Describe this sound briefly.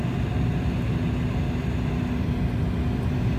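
Cabin noise of an Embraer 190 jet airliner on approach to landing: a steady low rumble of airflow and its GE CF34 turbofan engines, with a faint steady hum running through it.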